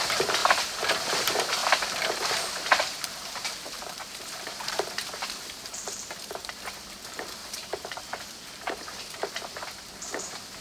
Soundscapes > Nature
031 BAMBOO ROCKIN'BAMBOO LEAVES
bamboo, leaves